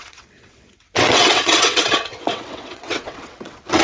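Heap of empty metal trading-card tins, cardboard boxes and pack wrappers being kicked and trampled, clattering, clinking and crinkling. The noise starts suddenly about a second in.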